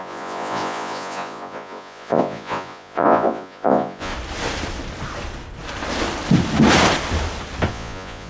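A dining chair being handled, knocking against the floor three times a bit under a second apart; the middle knock is the loudest. Then a steady hiss with a low rumble, and one sharper knock near the end.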